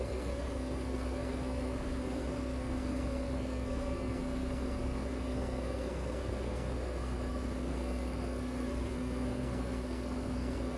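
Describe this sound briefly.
Mobile crane's engine running steadily under load as it lowers a generator, a continuous drone with humming tones that come and go.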